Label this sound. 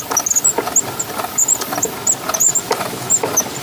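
gramophone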